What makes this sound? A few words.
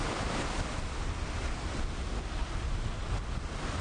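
ocean waves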